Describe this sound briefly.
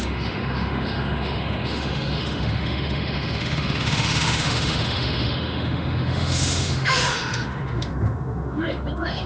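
Steady road and engine noise inside a moving car's cabin.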